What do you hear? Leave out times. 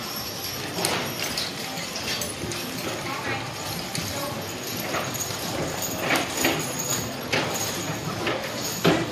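Hooves of walking draft-horse teams clip-clopping on a sand arena floor, an irregular run of soft knocks.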